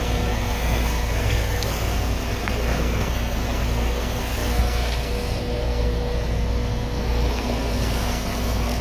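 Steady low mechanical hum with a faint held tone that fades out about seven seconds in, and a few light clicks near the start.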